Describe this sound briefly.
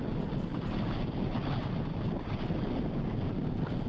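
Water rushing over the overflow weir of a lake that is full and spilling, mixed with wind buffeting the microphone.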